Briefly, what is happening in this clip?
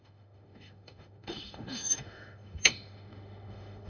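Plastic pet carrier with a wire-grid door being handled.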